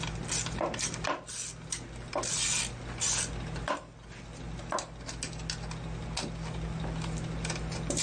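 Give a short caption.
Metal hand tools and small engine parts clinking and rattling against a two-stroke chainsaw engine as it is worked on by hand.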